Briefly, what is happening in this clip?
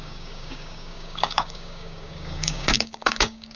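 A car engine runs throughout, its pitch rising and falling as the car creeps forward.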